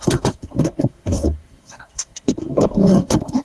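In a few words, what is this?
angle grinder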